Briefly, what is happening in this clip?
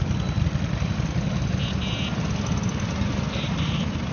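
Vintage motorcycles and Vespa scooters riding past one after another, their engines running in a continuous stream of overlapping engine noise.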